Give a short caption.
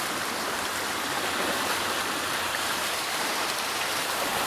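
Sea surf washing and splashing over a rocky shoreline, a steady rushing of water that swells and ebbs.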